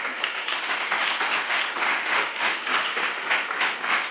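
Audience applauding, many people clapping at a steady, loud level.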